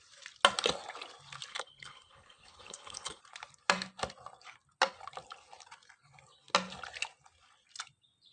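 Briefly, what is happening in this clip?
A white plastic spoon stirring thin mung bean porridge with coconut milk in a rice cooker's inner pot.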